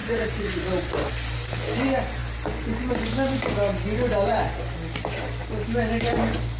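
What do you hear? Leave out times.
A spatula stirring blended spinach into fried onions in a frying pan, with sizzling and many sharp clicks and scrapes of the spatula against the pan.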